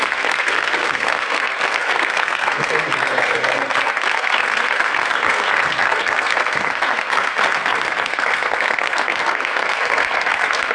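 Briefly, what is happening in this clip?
Audience applauding.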